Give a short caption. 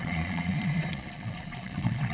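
Scuba regulator exhaust underwater on a third-lung hookah air supply.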